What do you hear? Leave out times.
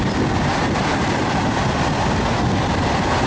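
A freight train of open box wagons rolling past at speed: a loud, steady noise of steel wheels running on the rails.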